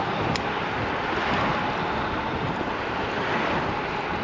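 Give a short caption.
Wind buffeting the microphone and road noise while riding a Solar FF Lite electric scooter at speed, a steady rushing with a faint steady tone underneath.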